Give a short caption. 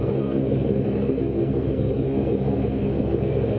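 Twin turboprop engines and propellers of a Saab 340 running steadily, heard from inside the cockpit as an even, dense drone that holds one pitch throughout.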